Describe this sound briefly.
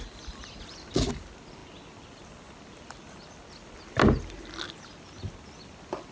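Knocks from a knife and a chicken carcass handled on a plastic cutting board.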